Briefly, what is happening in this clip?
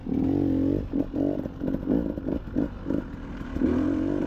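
Dirt bike engine revving in short, repeated throttle bursts as it is ridden.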